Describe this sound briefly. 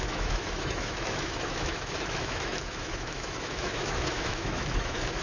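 Rain falling on a car's roof and windshield, heard from inside the moving car as a steady, dense patter of drops.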